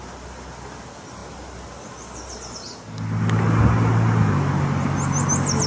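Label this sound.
auxiliary power unit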